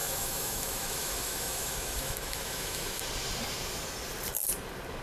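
Steady background hiss with a few faint clicks, then a brief rush of noise about four and a half seconds in, after which the hiss drops away.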